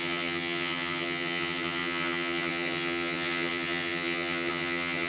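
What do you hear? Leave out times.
Vacuum cleaner running steadily, its hose attachment sucking dust from around a refrigerator's compressor and condenser fan: a constant rush of air with a steady motor whine.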